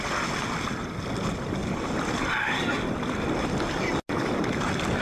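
Steady rushing wind noise on the microphone, with a faint short sound about two seconds in; the sound cuts out for a split second near the end.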